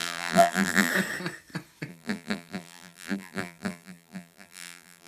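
Laughter: a first burst, then a long run of short rhythmic laughs, about four a second.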